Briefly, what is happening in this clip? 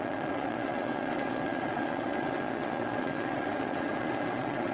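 Caterpillar D9 bulldozer's turbocharged six-cylinder diesel engine running steadily.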